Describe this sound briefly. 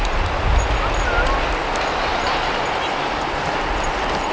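Bicycle clattering and rattling over the rough wooden plank deck of an old trestle bridge, with many quick knocks over a low rumble.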